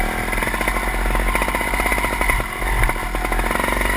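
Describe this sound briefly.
Off-road motorcycle engine running at low revs while climbing a rough, rocky trail, its pitch wavering with the throttle, heard from the rider's own bike.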